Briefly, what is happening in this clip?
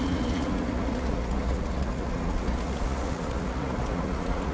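Steady road and engine noise inside a moving vehicle's cabin.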